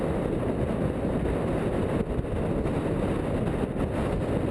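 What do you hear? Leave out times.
Wind rushing over the microphone of a camera riding on a moving bicycle.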